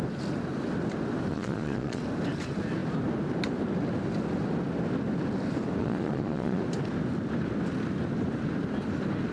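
Steady wind buffeting the camcorder microphone, an even rushing noise with no change in level.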